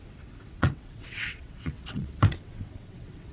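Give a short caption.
A few faint, irregular clicks and soft knocks as a seashell's tip is pressed and rocked into firm clay on a work board.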